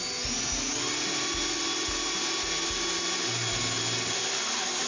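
Cordless drill running steadily at full speed, boring a bolt hole through the bottom of a plastic 55-gallon drum; its motor whine climbs in pitch in the first second, then holds until it stops abruptly near the end.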